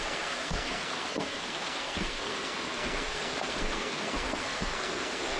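Steady hiss of water noise, with a scattered handful of soft, irregular knocks over it.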